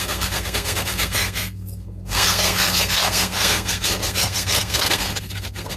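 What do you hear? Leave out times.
Paintbrush scrubbing paint onto a stretched canvas in quick short strokes.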